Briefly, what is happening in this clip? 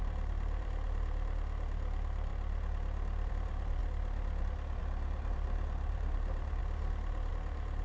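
Skoda Octavia's 1.9 TDI four-cylinder turbodiesel running steadily as the car drives slowly, with a strong low rumble.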